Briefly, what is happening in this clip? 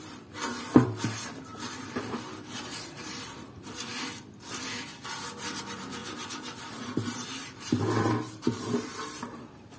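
Paintbrush scrubbed back and forth over a metal motorcycle fuel tank coated in paint remover, rubbing off the softened paint in irregular bursts of strokes.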